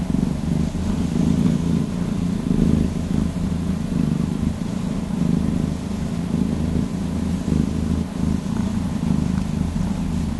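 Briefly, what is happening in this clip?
Orange tabby cat purring steadily, a low rumble with a fast pulse, as it is stroked: a sign of contentment.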